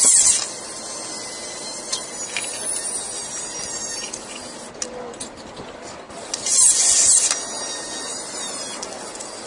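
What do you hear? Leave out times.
Small split-face wall tiles being pressed and slid into tile adhesive by hand.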